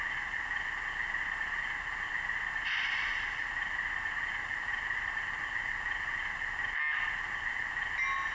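LokSound Select sound decoder in an Atlas RS-1 model locomotive, playing a recorded Alco 244 12-cylinder diesel idling through its small speaker. A short hiss comes about two and a half seconds in and a brief sharp sound about six and a half seconds in. Near the end, bell strikes begin at about one a second.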